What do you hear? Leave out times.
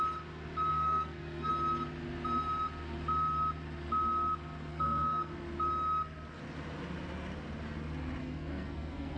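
John Deere 325G compact track loader.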